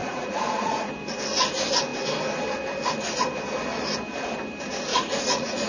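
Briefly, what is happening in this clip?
Roland CAMM-1 GX-24E knife cutter cutting printed label paper.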